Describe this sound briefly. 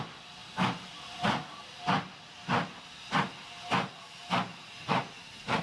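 Steam locomotive starting a train.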